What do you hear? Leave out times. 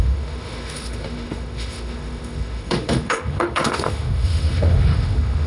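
Seibu 4000 series electric train running, heard near the line breaker: a low rumble with a faint steady hum.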